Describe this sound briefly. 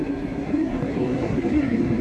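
Regional train of a red electric locomotive and double-deck coaches passing close by on the platform track.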